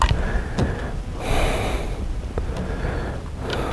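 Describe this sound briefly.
Clicks of a Crosman 2240XL CO2 pellet pistol being handled and reloaded between shots.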